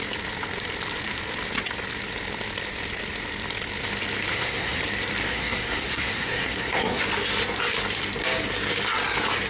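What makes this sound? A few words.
stirring pan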